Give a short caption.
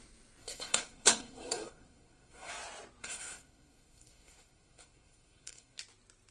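Hands handling plastic card holders and setting one on a display stand.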